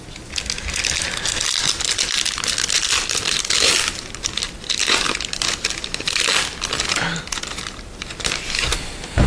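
A foil trading-card pack wrapper being torn open and crinkled by gloved hands: a run of crackling, rustling noise with a few sharp rips, the loudest about six seconds in.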